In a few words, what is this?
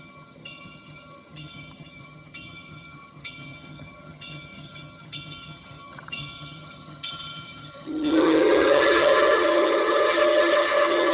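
steam whistle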